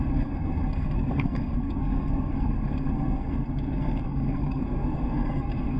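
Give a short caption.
Steady low rumble of wind on a GoPro's microphone while cycling, mixed with the bicycle's tyres rolling on a paved path.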